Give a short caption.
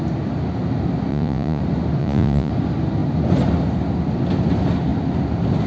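Interior noise of a moving city bus: steady engine and road rumble.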